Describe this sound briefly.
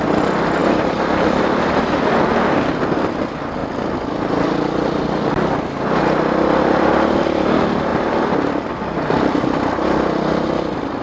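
Honda CRF450X dirt bike's single-cylinder four-stroke engine running under way on a rough dirt trail, its pitch rising and falling as the throttle is worked.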